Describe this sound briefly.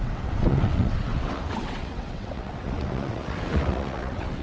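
Small waves washing onto a sandy beach, with wind buffeting the microphone.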